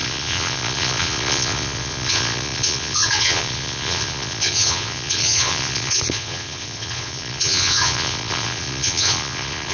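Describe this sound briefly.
A spatula scraping and clacking against a metal wok (kadai) as Malabar spinach curry with fried fish heads is stirred, the food sizzling quietly underneath.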